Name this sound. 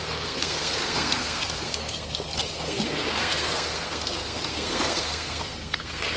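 stream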